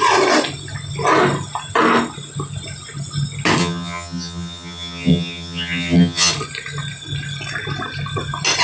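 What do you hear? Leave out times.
Metal spoon stirring thick curry in a stainless steel pot: irregular clinks and scrapes against the pot's sides, with the sauce sloshing.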